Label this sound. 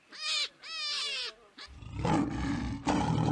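lion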